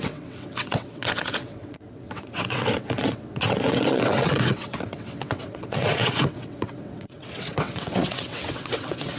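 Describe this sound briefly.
Cardboard packaging being opened and unpacked by hand: irregular tearing, scraping and rustling of the cardboard box and plastic wrap, with scattered sharp clicks and taps.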